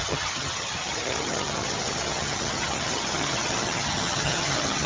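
Heavy rain falling steadily: a dense, even hiss of rain on the lawn and ground, with a few low thumps near the start and about four seconds in.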